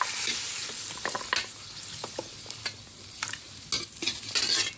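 Hot stir-fried pork ribs sliding and being scraped out of a wok into a clay pot: a soft sizzle that thins after the first second or two, with a string of sharp clicks and knocks as bones and metal hit the wok and the pot.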